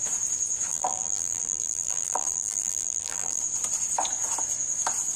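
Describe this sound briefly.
A steel spoon stirring a thick flour-and-yoghurt batter in a glass bowl, with soft scraping and occasional sharp clinks of the spoon against the glass.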